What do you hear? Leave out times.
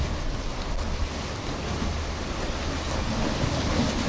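Wind buffeting the microphone in a loud, uneven low rumble, over the steady wash of sea surf against the breakwater's concrete tetrapods.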